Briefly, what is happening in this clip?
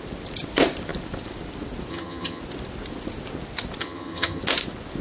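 Fireplace fire crackling: scattered small snaps and pops over a soft steady hiss, with a handful of louder sharp pops.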